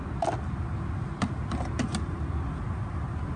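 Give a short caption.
Scattered plastic clicks and clacks as a reacher-grabber grips a miniature trash bin and tips it over a plastic wastebasket.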